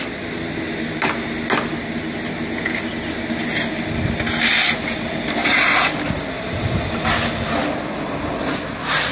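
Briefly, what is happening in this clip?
Shovels scraping across a concrete surface in short, repeated strokes while mortar is mixed.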